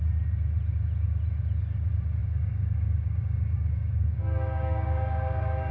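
Locomotive air horn sounding a multi-note chord, beginning about four seconds in and held, as the train approaches a grade crossing. A steady low rumble runs under it.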